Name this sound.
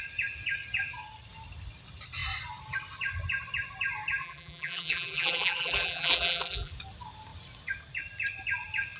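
bird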